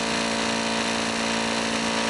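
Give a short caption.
Hilti SIW 6-22 cordless half-inch impact wrench hammering into a hydraulic torque tester in high mode.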